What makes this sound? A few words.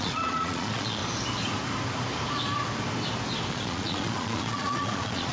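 bird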